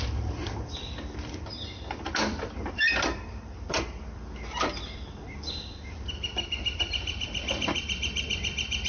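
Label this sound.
mower engine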